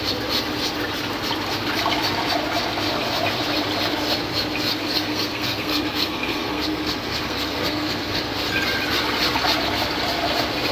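Water being poured steadily into a large metal pot of frying tomato masala, a continuous splashing pour.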